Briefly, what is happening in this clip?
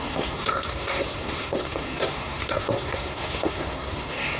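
Food frying and sizzling in a pan while a spatula stirs it, with a steady sizzle and irregular sharp clacks of the spatula against the pan.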